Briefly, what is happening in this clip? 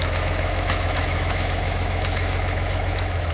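Diesel machinery running steadily: a forestry tractor's engine drones at a low, even pitch.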